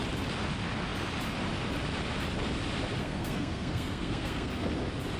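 Wind buffeting a GoPro Hero7 Black's microphone while moving along a road: a steady, dense low rumble with no let-up.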